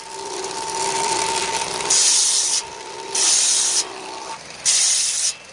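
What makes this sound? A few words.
table saw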